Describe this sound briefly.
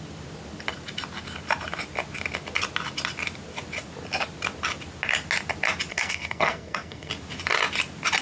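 Small scissors scraping and chipping pressed eyeshadow out of plastic compacts.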